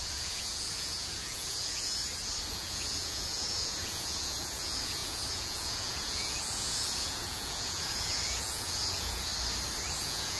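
A steady chorus of insects, a continuous high trill with faint regular pulsing above it, over a low steady rumble.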